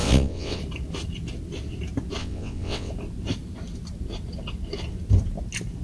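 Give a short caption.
A person chewing a mouthful of crispy chicken salad with lettuce: crunchy chewing with many small crackling clicks.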